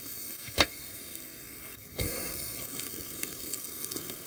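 Steak sizzling on the grate of a charcoal grill, a steady hiss with one sharp pop from the coals about a second in. The sizzle gets a little louder about two seconds in.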